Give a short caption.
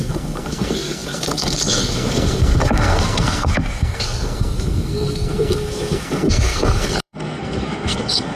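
Plastic fishing kayak being launched through small surf, with water washing and sloshing around the hull, wind buffeting the microphone, and sharp knocks of the hull and gear as the paddler climbs aboard.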